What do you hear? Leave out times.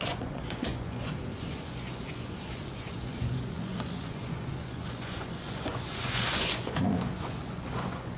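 Paper tissue crinkling and rustling as it is handled.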